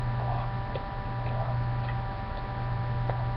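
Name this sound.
electrical hum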